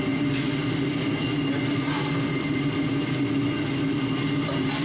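Steady roar of the stove under a wok, with dark broth being ladled and poured into the bubbling sauce and a few brief clinks and splashes of the ladle.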